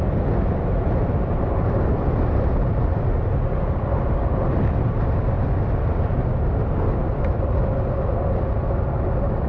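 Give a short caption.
Yamaha XMAX scooter's single-cylinder engine running at a steady cruise, heard from the rider's seat under wind and road noise.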